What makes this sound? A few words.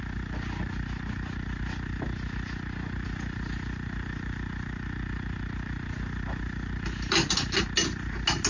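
camera handling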